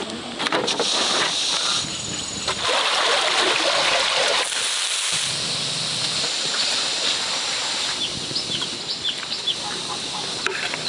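Sliced green fruit tipped from a basket, splashing into a basin of water, followed by a steadier sound of a wok of stew bubbling on the boil. Short high chirps come near the end.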